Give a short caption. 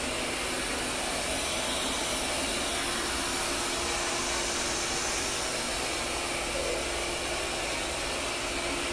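Lydsto W2 robot vacuum running as it cleans a tile floor: a steady whir with a constant hum.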